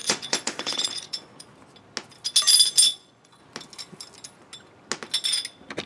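Steel bearing balls of a worn CV joint clinking against the race and cage as the joint is pivoted to free them, some dropping out onto concrete. It comes in several short bursts of bright metallic clinking with a ringing tail.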